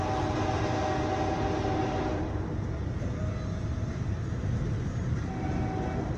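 Diesel freight locomotive's horn sounding a long chord of several notes for about two and a half seconds, then two shorter, fainter blasts, over a steady low rumble.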